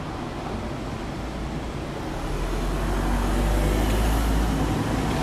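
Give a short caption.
Road traffic.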